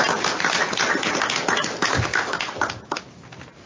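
A small audience clapping, fading away about three seconds in.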